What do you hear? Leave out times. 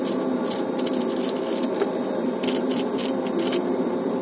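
3x3 speed cube being turned quickly by hand. Its plastic layers make irregular runs of sharp clicks and clacks over a steady background hum.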